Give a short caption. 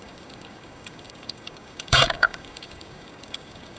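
Underwater recording of a band-powered speargun being fired.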